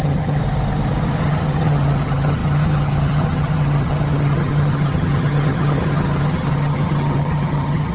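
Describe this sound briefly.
Case 1570 Agri-King tractor's six-cylinder diesel engine running at a steady speed as the tractor drives along, heard from inside the cab, with a strong low hum that does not change.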